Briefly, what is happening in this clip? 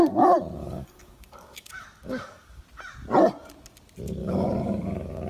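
A dog barking and growling at a cat.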